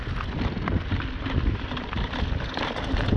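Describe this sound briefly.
Electric mountain bike riding a dry, stony dirt singletrack: steady wind rush over the microphone and the rumble of tyres on the trail, with frequent knocks and rattles from the bike over the bumps.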